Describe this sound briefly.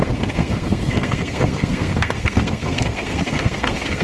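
Wind buffeting a riding mountain bike's camera microphone, with the bike's tyres and frame clattering over loose stones and rough dirt on a fast downhill trail.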